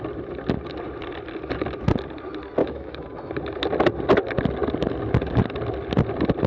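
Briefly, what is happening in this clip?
A cyclocross bike ridden in a race, heard from a camera mounted on the rider or bike: a steady tyre and wind hum on smooth pavement.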